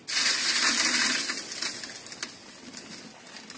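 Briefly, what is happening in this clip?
Dry red dirt poured from a wooden scoop onto a metal mesh sieve in a plastic bucket.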